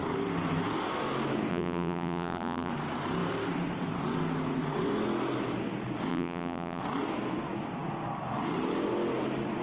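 Monster truck engines revving hard, the engine note climbing and falling in repeated surges.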